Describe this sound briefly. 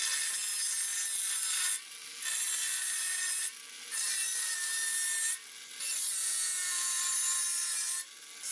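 Hyper Tough 20-volt cordless 4-inch angle grinder cutting thick steel with a cut-off wheel: a harsh grinding hiss with a motor whine that shifts in pitch.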